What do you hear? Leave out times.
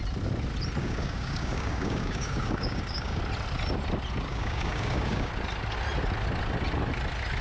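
Vintage Massey Ferguson tractor engine running steadily while pulling a trailed plough through stubble.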